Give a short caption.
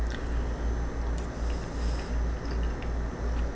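A person chewing a mouthful of food.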